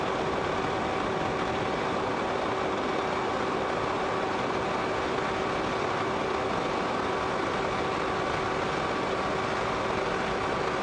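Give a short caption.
A radio-controlled foam model airplane in flight, heard through its onboard camera's microphone: the motor and propeller give a steady hum of unchanging pitch over loud rushing wind noise.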